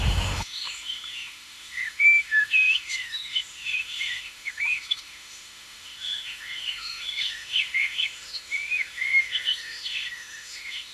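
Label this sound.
birds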